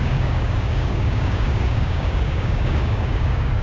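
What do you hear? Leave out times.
Alfa Romeo Spider driving downhill, its engine rumble mixed with heavy wind buffeting on the microphone.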